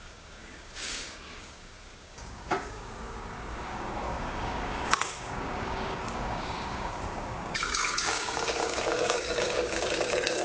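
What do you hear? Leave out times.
Coffee being made in short cuts.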